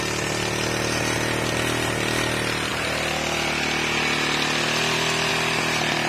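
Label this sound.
lawnmower engine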